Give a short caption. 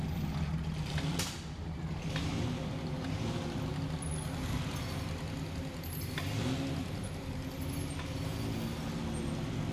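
Classic and vintage car engines running and being revved as the cars drive off one after another.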